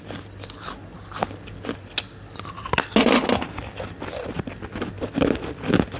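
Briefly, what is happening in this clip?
Close-up crunchy eating: irregular crisp bites and crunching chews of food taken from a spoon, with a few louder crunches.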